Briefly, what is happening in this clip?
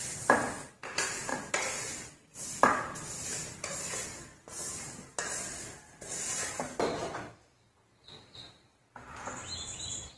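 Wooden spatula stirring and scraping black seeds dry-roasting in an aluminium wok: a dense, steady rattle and scrape.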